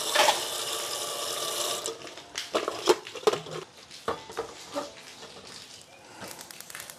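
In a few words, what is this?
water tap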